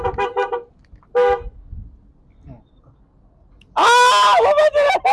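A man laughing loudly: a quick run of short bursts at the start, one more about one and a half seconds in, then a longer, louder laugh near the end.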